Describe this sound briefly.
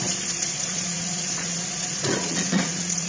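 Minced garlic frying in hot cooking oil in a pot, a steady sizzle.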